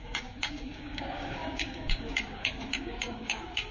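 A snail's calcium carbonate shell being tapped with a small hand tool to crack it open: sharp, even clicks, three or four a second. The tapping pauses for about a second under half a second in, then starts again.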